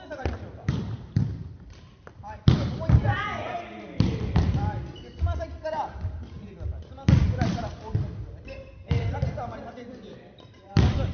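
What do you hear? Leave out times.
Badminton rackets striking shuttlecocks and players' footfalls on a wooden gym floor, in quick irregular knocks through the whole stretch, with indistinct voices in the hall.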